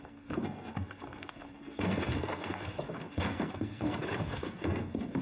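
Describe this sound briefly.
Books and papers being packed into a cardboard box.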